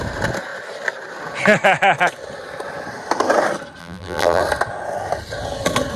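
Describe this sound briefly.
Skateboard wheels rolling over concrete skatepark surfaces.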